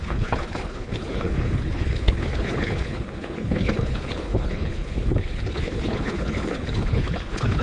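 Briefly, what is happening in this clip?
Mountain bike riding fast down a dirt singletrack: wind rushing over the microphone and tyres rolling over dirt, with many short clattering knocks as the bike hits roots and rocks.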